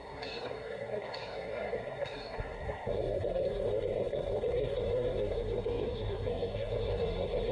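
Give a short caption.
Garden-scale model train running on outdoor track: a steady whirring from motor and gears.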